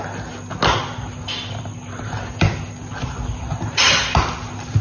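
Cardboard parcel box being opened by hand: a few sharp knocks and snaps as the box and its flaps are handled, with a short tearing sound about four seconds in.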